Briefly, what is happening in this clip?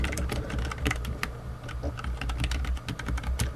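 Typing at a medium pace on a Keychron K3 low-profile keyboard fitted with freshly lubed red optical switches: a dense, continuous run of keystroke clicks.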